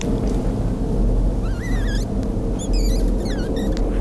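A small songbird singing: a short warbling phrase about halfway through, then a run of quick, squeaky high notes near the end, over a steady low background hum. A brief soft click comes just after the start.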